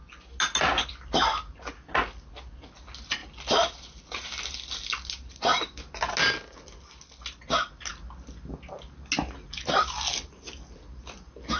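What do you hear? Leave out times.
Close-miked chewing and crunching: a person eating crisp seasoned laver (gim) wrapped around noodles, in irregular crunches and crackles with wet mouth sounds.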